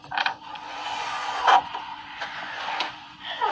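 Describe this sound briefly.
An interior door being opened slowly from a dark room, with creaks, scraping and rustling handling noise, over a faint steady hum.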